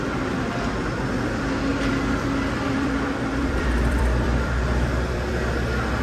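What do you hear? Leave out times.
Steady mechanical rumble and hum with a hiss over it.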